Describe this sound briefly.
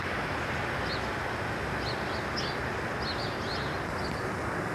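Steady outdoor background noise, an even hiss and rumble.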